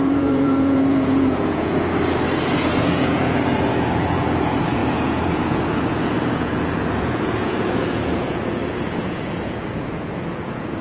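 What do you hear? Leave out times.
Road traffic.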